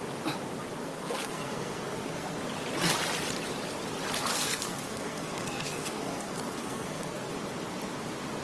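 Steady rush of running water after heavy rain. A few short, louder noises sound over it, the loudest a little over two and a half seconds in.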